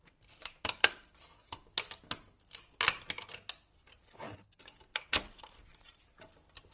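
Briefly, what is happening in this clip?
Small metal clinks, taps and scrapes from a rusted 1920s Bing tinplate live-steam toy locomotive being taken apart by hand and with a screwdriver.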